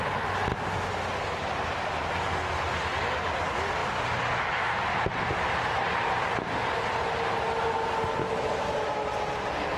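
Fireworks shells bursting: a few short, sharp cracks, about three, rising only a little above a steady rushing background noise.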